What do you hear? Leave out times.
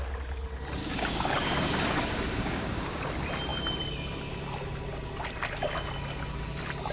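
Water splashing and lapping as green iguanas swim, with irregular small splashes over a steady low rumble.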